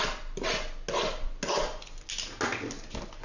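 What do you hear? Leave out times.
Plastic wrapping and trading-card packs crinkling and tearing as a cardboard box of card packs is unwrapped and emptied by hand, with irregular clicks and taps as packs are handled and set down.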